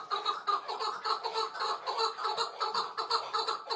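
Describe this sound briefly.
Chukar partridges calling: a fast, steady run of repeated clucking notes.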